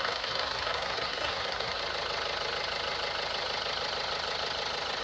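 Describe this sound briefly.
Renault 1.5 dCi four-cylinder common-rail diesel engine idling steadily, heard close up in the open engine bay, with a fast, even diesel tick. This is the normal sound of a healthy 1.5 dCi with no fault.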